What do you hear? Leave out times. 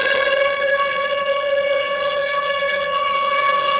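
Air-raid siren wailing loudly.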